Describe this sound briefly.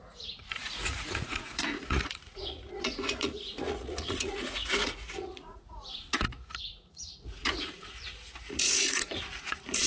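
A socket ratchet clicking and metal tools knocking against steel while bolts are worked on a rear drum-brake backing plate.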